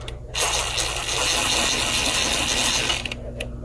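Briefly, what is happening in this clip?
An impact gun with a long hex bit running a black steel gallery gasket bolt in at the engine's timing cover.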